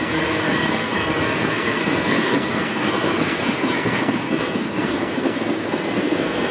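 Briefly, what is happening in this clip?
Freight cars of a long mixed manifest train rolling past close by: steel wheels running on the rails, a loud steady noise that carries on without a break, with faint ringing tones from the wheels.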